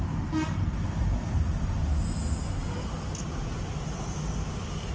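Sany SY215C crawler excavator's diesel engine running with a steady low rumble as the machine moves on its tracks.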